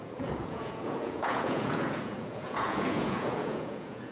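Bowling alley noise: a sudden heavy impact about a second in that rings out, and a smaller one about two and a half seconds in, over a steady background of alley sound.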